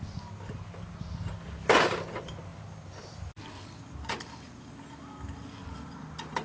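Beef cubes being mixed by hand in a glass bowl, with one loud clink or clatter of the bowl about one and a half seconds in and a couple of fainter clinks later, over a steady low hum.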